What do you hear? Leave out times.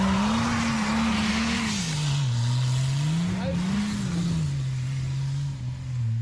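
Off-road SUV engine pulling up a snow-covered track, its revs climbing and dropping again and again.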